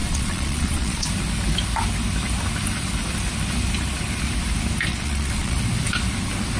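Hot oil sizzling and bubbling in a wok as flour-coated, meat-stuffed chillies deep-fry, with a few sharp pops and crackles.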